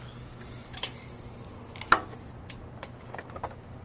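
A few sharp clicks and taps from a hand-held camera being moved and handled, the loudest about two seconds in. A steady low hum runs underneath them throughout.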